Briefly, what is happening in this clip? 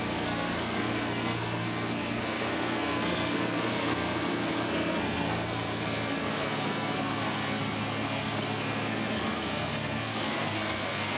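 The DC-3 Dakota's twin radial piston engines are heard from the flight deck during the landing, with a steady rushing noise.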